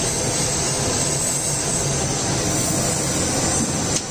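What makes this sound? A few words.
gas burner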